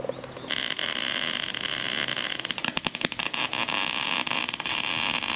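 Wire-feed welder arc hissing and crackling as a weld bead is run on a grain cart's auger. It strikes under a second in, with a few sharp pops about three seconds in.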